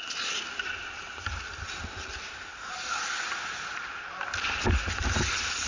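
Ice hockey skates scraping across the ice, with scattered sharp clicks and knocks, getting louder about four and a half seconds in.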